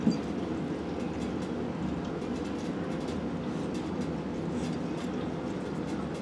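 A steady low mechanical drone, with one short knock under half a second in and faint scattered ticks.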